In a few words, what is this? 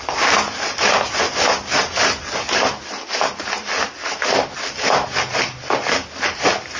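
leaf rubbing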